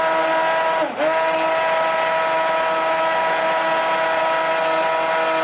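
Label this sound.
stick blender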